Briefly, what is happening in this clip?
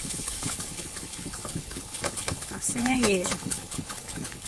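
Hooves of a cart-pulling equine clip-clopping as it walks along a dirt track, with many small knocks and clicks from the moving cart and harness.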